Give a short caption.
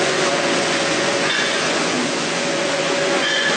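Footwear factory floor noise.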